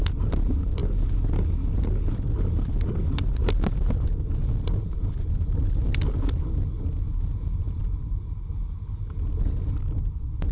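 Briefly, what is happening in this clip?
Strong wind buffeting a mast-mounted action camera on a planing windsurfer, a loud, steady low rumble, in a force 5–6 wind.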